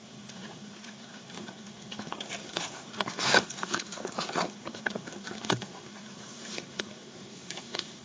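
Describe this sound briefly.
Cardboard pet carrier box being handled and opened.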